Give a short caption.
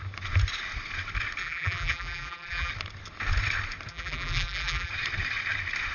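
Skis hissing over snow on a fast downhill run, with wind buffeting the helmet camera's microphone in uneven low rumbles.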